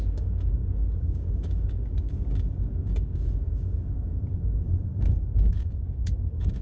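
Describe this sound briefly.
Car engine and road noise heard from inside the cabin while driving: a steady low rumble with scattered light knocks and clicks.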